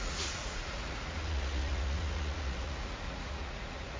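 Freeway traffic on wet, flooded pavement: a steady rush of tyre and road noise, with a short hiss about half a second in and a deep rumble that swells for a second or two.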